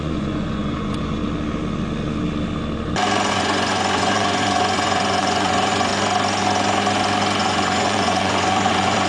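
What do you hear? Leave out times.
Atlas Copco ROC L8 surface drill rig's diesel engine running, with the steady, dense noise of the rig drilling into rock.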